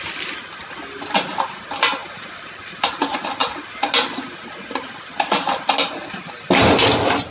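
Key turning and rattling in a cam lock on a sheet-metal cabinet drawer, giving a string of small irregular clicks and clacks, then a much louder burst of noise about a second long near the end.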